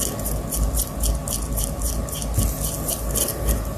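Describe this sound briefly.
Toothbrush bristles scrubbing a cat's teeth.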